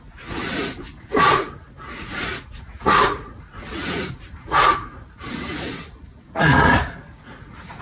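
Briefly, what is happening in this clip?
A man's rhythmic breathing through a set of one-handed kettlebell swings.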